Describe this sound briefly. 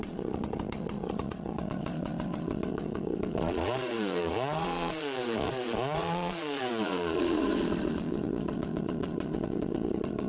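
Vintage Al-Ko 5500S chainsaw's two-stroke engine running, having started at the first pull after several weeks unused.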